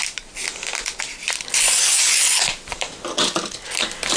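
A handmade envelope of glossy printed paper being handled and opened, paper crinkling and rustling in short crackles, with one longer rasp of paper about two seconds in.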